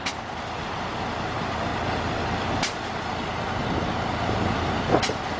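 City bus diesel engine running close by, a steady low hum under street noise, with three brief sharp clicks or hisses spread through it.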